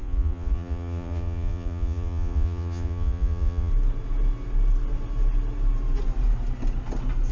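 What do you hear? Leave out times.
Massey Ferguson 5440 tractor's diesel engine running and revving, heard from inside the cab, its pitch rising and falling as the throttle changes.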